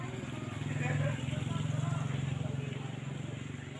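People chatting in the background over a steady low engine hum with a fast pulse to it, which swells in the middle and eases off near the end.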